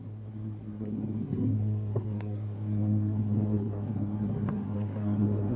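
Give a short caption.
A steady low droning hum that holds throughout, with a few sharp cracks scattered through it.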